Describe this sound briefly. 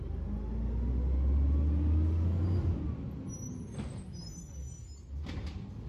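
Natural-gas (LNG) automated side-loader garbage truck working its route. The engine revs up and down several times as the hydraulic arm lifts, shakes and sets down yard-waste carts. Sharp clanks and knocks come from the carts and arm, and the air brakes hiss as the truck moves between stops.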